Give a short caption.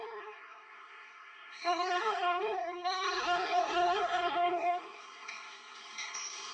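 Caltrain commuter train sounding its air horn on approach, a chord of several tones.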